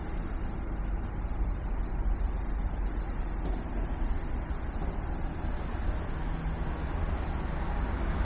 Via Federico Ricci - Almost NYE
few hours before midnight. not going to any party.